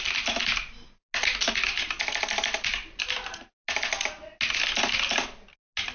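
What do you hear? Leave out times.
Typing on a Razer computer keyboard: runs of rapid keystrokes with short pauses between them.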